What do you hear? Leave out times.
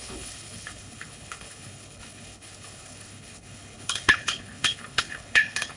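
Shrimp and chopped onion sizzling in a non-stick frying pan, stirred and scraped with a spatula, with scattered knocks of the spatula on the pan.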